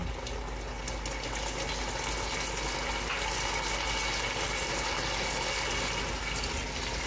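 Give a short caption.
Tomato sauce with chicken pieces sizzling and simmering in a pot while being stirred with a spatula.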